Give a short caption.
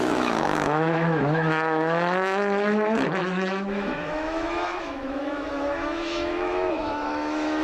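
Rally cars driven flat out one after another, their engines revving up and down quickly through gear changes, with tyres skidding. The sound changes abruptly a few times as one car gives way to the next.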